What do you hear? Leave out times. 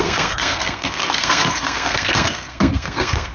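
Cardboard shipping box being opened by hand and its white packing paper crinkled and pulled aside. A few knocks come first.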